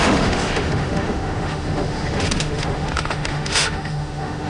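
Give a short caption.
Truck engine running steadily, heard from inside the cab.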